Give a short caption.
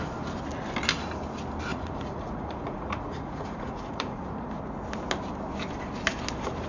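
Scattered small clicks and taps of a screwdriver prying at the air-con condenser's mounting clips and bracket, irregularly spaced.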